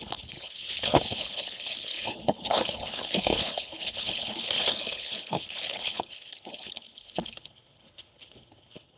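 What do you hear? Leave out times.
Dry, dusty concrete lumps crumbled by hand close to the microphone, the grit and powder falling into a steel bucket: a steady gritty hiss full of small crackles.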